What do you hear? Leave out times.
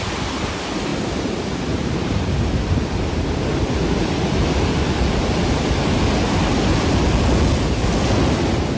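Rough sea surf: heavy waves breaking and churning into foam in a loud, continuous rushing noise.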